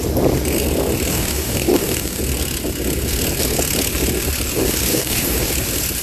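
Bicycle rolling over a rutted dirt track, with wind rumbling on the microphone and a few short knocks as the tyres hit bumps.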